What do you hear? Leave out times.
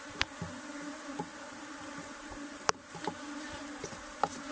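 Honey bees buzzing in a steady hum over an opened hive, with scattered sharp clicks and knocks.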